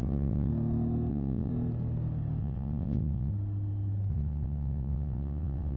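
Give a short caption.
Triumph Tiger 800 XCA's three-cylinder engine under way, its pitch rising and falling again and again as it accelerates and eases off. Its loudness jumps up or drops off suddenly several times as the throttle opens and closes.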